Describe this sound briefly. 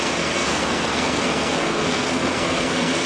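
Propeller aircraft taxiing with engines running steadily.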